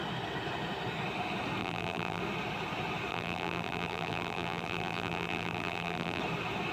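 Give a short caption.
Diesel engine of a Sunward rotary drilling rig running steadily.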